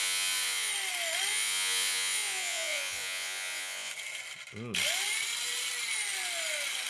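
Ginour 4.5-inch trim saw (compact circular saw with a double-reduction gearbox) running free with no cut. The trigger is released briefly about five seconds in, and the motor picks up again at once.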